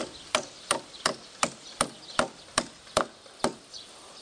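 Hammer driving a big nail into the timber of a wooden swing frame: about ten evenly paced blows, roughly three a second, which stop about two-thirds of the way through.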